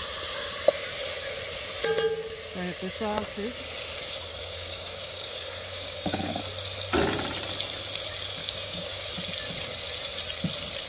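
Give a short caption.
Saltfish, onions and peppers frying in a metal pot over an open wood fire: a steady sizzle, with a spoon clicking and scraping against the pot as the mix is stirred.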